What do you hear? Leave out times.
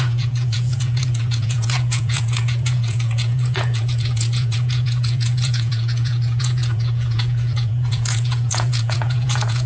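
Two guinea pigs chewing crisp crown daisy (tong ho) stems and leaves: quick crunching clicks that come in clusters, with a few sharper snaps, over a steady low hum.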